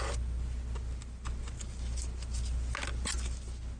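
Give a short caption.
Small metal repair tools (a flat pry tool and tweezers) handled on the work surface and iPad frame.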